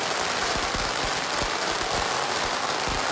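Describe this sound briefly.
A long string of firecrackers going off in rapid, unbroken crackling, set off to drive away misfortune.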